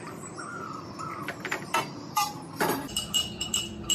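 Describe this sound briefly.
A couple of sharp knocks.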